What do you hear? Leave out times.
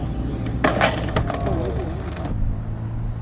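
Skateboard clacks and knocks.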